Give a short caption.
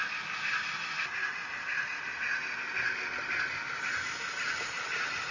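Z-scale model train running on the layout track: a steady whir from the small electric motor and the wheels.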